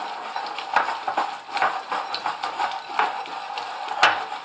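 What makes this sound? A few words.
spoon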